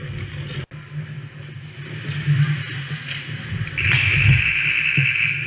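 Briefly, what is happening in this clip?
Ice hockey play heard from a camera inside the goal net: skate blades scraping the ice and sticks and pucks knocking, over a steady low hum.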